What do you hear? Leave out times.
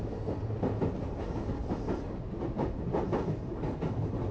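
Odakyu 8000 series electric commuter car running along the line with a steady rumble.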